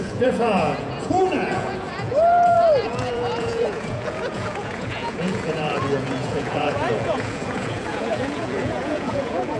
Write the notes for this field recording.
before the football match mainz 05 - hamburger sv, footbal fans of mainz 05, stadium commentator, the city, the country & me: october 16, 2010